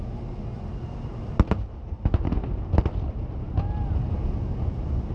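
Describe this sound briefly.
Aerial fireworks shells bursting.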